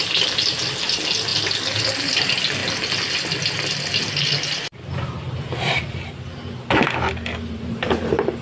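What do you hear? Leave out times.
Hot oil sizzling steadily in a wok as pieces are deep-fried.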